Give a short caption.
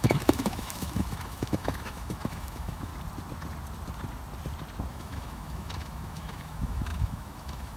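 Horse's hooves beating on a sand arena at a canter, a steady run of dull thuds with a few sharper knocks.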